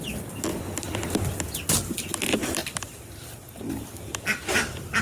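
Scattered sharp clicks and knocks, with a few short bird chirps from the poultry.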